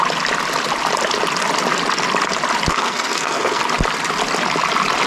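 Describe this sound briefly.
Water from a mountain spring trickling and running through brush, a steady splashing hiss, with a few soft low thumps.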